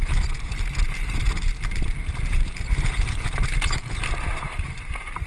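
Downhill mountain bike descending a rough dirt trail at speed: wind buffeting the microphone and a low rumble from the tyres and suspension, with sharp rattles and knocks from the bike over bumps. The noise eases near the end as the bike rolls out onto smooth tarmac.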